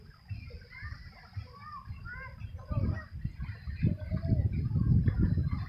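Outdoor ambience of distant voices and short high chirps, with a low rumbling noise that grows louder about halfway through.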